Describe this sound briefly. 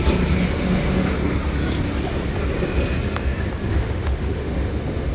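City street traffic of cars and motorcycles passing, a continuous engine rumble.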